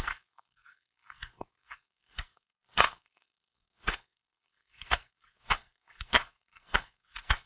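Paper being fed into a Royal typewriter as the platen is turned by hand: a run of short, irregular clicks and crunches, about two a second.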